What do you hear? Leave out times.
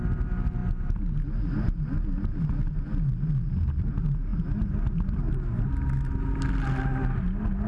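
An engine running at varying throttle.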